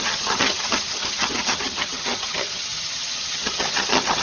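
A knife crunching through slices of dry toasted bread on a wooden cutting board in many short, irregular strokes, over the steady sizzle of onions and apple frying in oil in a pan.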